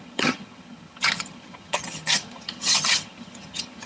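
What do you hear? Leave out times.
Clicks, taps and short scrapes of kitchen utensils and containers being handled while seasoning is measured out.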